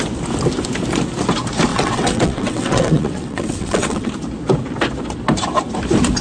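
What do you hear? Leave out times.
A vehicle crawling along a rough forest track: a steady low engine and drivetrain rumble under frequent, irregular sharp knocks and cracks as it rolls over sticks, branches and uneven ground.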